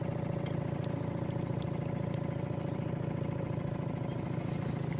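Outboard motor idling steadily at an even pitch, with a few light clicks over it.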